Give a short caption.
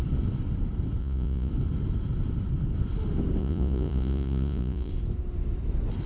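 Airflow buffeting the microphone of a camera carried on a paraglider in flight: a loud, steady rushing rumble.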